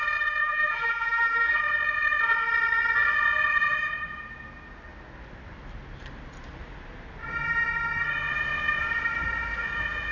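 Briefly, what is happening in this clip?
German two-tone emergency sirens (Martinshorn) on ambulances, evenly alternating between a high and a low pitch.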